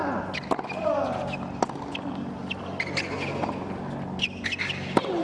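Tennis rally on a hard court: racquets strike the ball five or six times, roughly one shot every second and a quarter, with shoes squeaking on the court between shots over a low steady crowd hum.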